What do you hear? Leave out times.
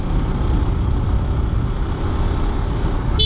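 Motorcycle cruising at a steady speed, its engine running evenly under a heavy, continuous wind rumble on a helmet-mounted action camera's microphone.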